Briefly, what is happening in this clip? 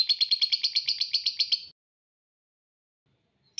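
Lovebird calling.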